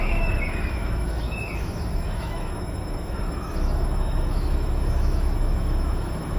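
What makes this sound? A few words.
bird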